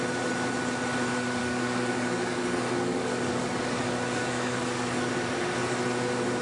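Helios Zeus CNC machining center's spindle running steadily while its cutter engraves stone under water spray: a constant machine hum with several held tones over an even hiss.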